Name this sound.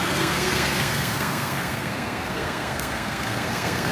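traffic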